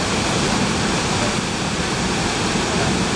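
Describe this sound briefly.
Abrams Falls, a large waterfall pouring into its plunge pool, heard close by as a loud, steady, unbroken rush of falling water.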